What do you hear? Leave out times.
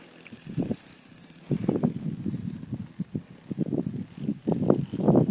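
O.S. 52 four-stroke glow engine of an RC model plane running.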